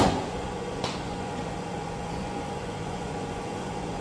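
A sharp knock as the bean cooling tray of a Skywalker coffee roaster is pushed shut, and a lighter click about a second later. Under it the roaster's fan hums steadily, cooling the freshly roasted beans.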